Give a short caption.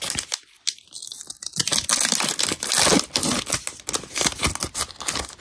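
Trading card pack wrapper being torn open and crinkled by hand, in irregular crackling rips.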